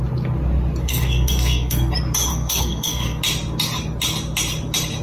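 A utensil scraping melted butter out of a small bowl into a bread maker pan, making a run of light clinks, about three a second, that starts just over half a second in.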